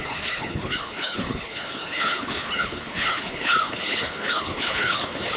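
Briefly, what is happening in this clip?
A colony of black-tailed gulls calling, many cries overlapping without a break.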